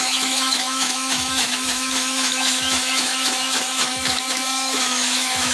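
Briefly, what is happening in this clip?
Handheld immersion blender switched on and running steadily, its blade churning boiled rice into a mash in a metal pot.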